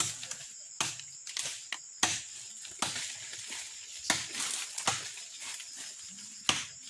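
Machete chopping into the trunk of a small tree by hand: about eight sharp blows landing irregularly, roughly one a second. Insects buzz steadily in the background.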